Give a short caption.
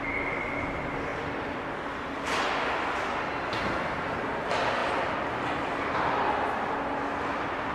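Ice rink ambience: a steady low hum under a haze of distant play.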